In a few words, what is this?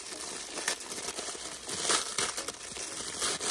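plastic packaging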